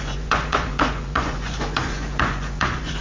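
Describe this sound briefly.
Chalk writing on a chalkboard.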